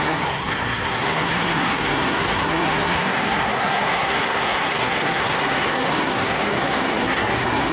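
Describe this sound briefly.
A John Deere 4052R compact tractor's four-cylinder diesel engine runs steadily while the tractor is driven.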